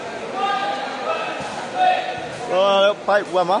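Spectator hubbub in a large indoor hall, with a short call about halfway and then three loud shouts near the end, their pitch bending up and down.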